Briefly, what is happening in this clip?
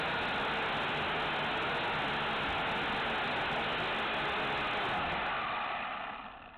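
A small JJRC H8C quadcopter's motors and propellers, heard through its own onboard camera: a loud, steady whir with a faint wavering whine.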